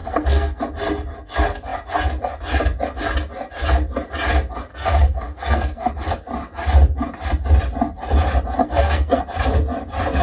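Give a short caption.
A hand rasp scraping wood in quick repeated strokes, shaping the barrel channel of a wooden rifle stock to take off excess material.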